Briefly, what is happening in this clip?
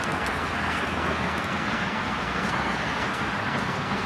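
Steady, even rush of road traffic noise with a low hum beneath it, no single vehicle standing out.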